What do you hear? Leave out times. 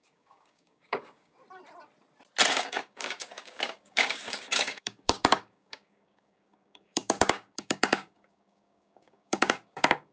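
Bursts of sharp knocks and taps in irregular clusters.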